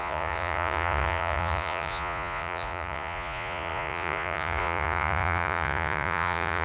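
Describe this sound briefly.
A distant car driving by.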